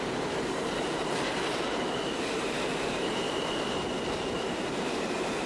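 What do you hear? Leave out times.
An R160A/R160B New York City subway train runs into an underground station, a loud, steady rumble of the cars rolling past on the rails.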